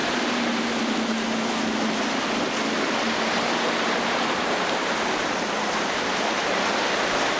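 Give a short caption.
Boat engines running amid the wash of waves, a steady rushing noise with an engine hum that shifts in pitch now and then.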